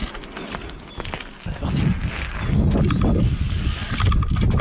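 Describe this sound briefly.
Mountain bike rolling over gravel and asphalt.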